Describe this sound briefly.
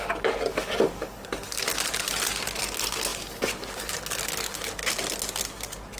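Packaging crinkling as it is handled and pulled apart: a few sharp snaps.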